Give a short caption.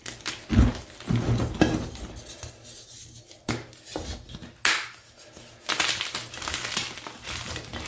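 Blocks of gym chalk crushed and crumbled in the hands over a bed of broken chalk and powder: an irregular run of crunches and crackles, some loud, some soft.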